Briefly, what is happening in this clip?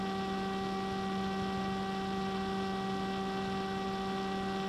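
Electric motor and pusher propeller of an F-27 Stryker RC flying wing, heard from its onboard camera: a steady pitched hum over a hiss.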